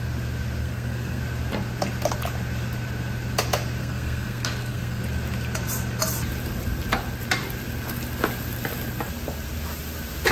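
Beaten egg with chopped vegetables frying and sizzling in a wok over a gas burner, with a utensil stirring, scraping and knocking against the pan about once a second over a steady low hum.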